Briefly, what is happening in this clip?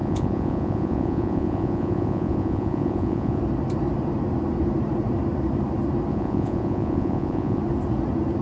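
Steady cabin drone of a Boeing 737 MAX 8 in flight, heard at a window seat beside its CFM LEAP-1B engine: engine and airflow noise with a constant low hum.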